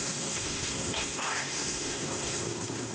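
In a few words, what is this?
griddle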